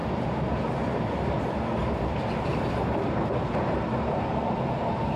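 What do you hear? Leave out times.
SMRT C151 Kawasaki Heavy Industries metro train running at speed, heard from inside the car.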